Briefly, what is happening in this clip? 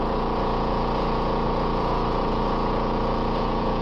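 Sawdust-feeding machine running: a steady motor hum with several held tones over the hiss of sawdust pouring through its hopper chute.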